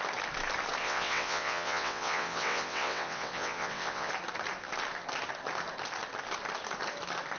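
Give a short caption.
Concert audience applauding.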